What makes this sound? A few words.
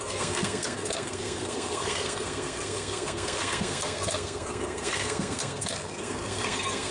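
machine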